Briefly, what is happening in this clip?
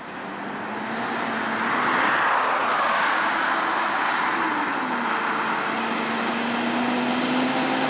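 Diesel prime mover pulling a container semi-trailer, approaching and passing close by with a steady engine note and tyre noise.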